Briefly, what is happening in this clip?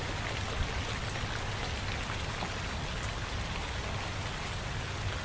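Steady rain falling on a surface, with many small drop ticks scattered through it, over a faint low steady hum.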